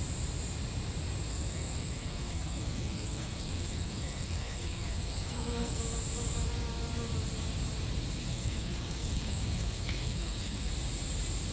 埔里鎮南村里, Nantou County, Taiwan - In the woods
Cicadas called, In the woods, Birds called
Zoom H2n MS+XY